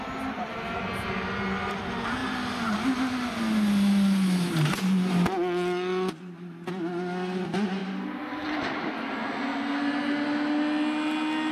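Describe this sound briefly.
Rally cars passing one after another at full throttle. Their engines rev up and drop sharply in pitch several times at gear changes and under braking.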